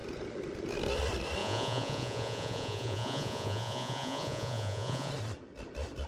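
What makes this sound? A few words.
chainsaw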